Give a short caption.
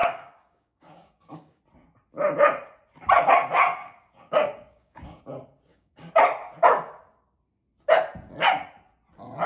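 Nova Scotia duck tolling retriever barking at a treat-filled bottle she is trying to get pellets out of: loud, quick barks in runs of two to four, with short pauses between runs.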